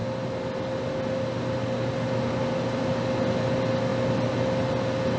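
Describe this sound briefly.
Steady fan-type whirr and hiss with one constant mid-pitched whine, slowly getting louder.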